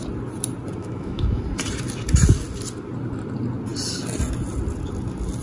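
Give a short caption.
Masking tape being peeled slowly off a painted plastic model hull: faint rustling and crackling as it lifts, with flakes of dried white paint breaking away from the tape.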